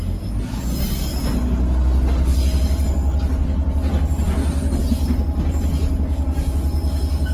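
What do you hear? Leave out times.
Inside a British Rail Pacer railbus on the move: the underfloor diesel engine drones with a heavy low rumble, and short high squeals come from the wheels now and then.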